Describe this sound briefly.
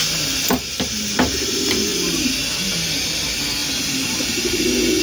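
Syrian domestic pigeons cooing.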